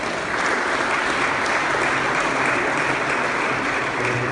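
Audience clapping, breaking out suddenly and holding steady.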